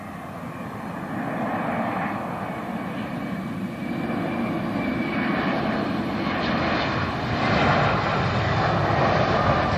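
Jet airliner's engines on the runway, a broad rumble that grows steadily louder and is loudest about seven and a half seconds in.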